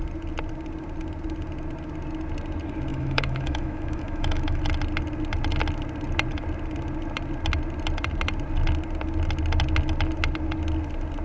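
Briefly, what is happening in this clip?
Road noise heard from inside a moving car's cabin: a steady low rumble of engine and tyres, with many small ticks and rattles scattered throughout.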